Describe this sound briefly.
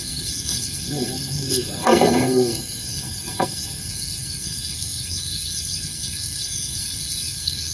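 Steady high-pitched chorus of insects, faint throughout.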